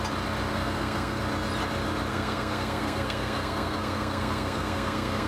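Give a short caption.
An engine running steadily at an even speed.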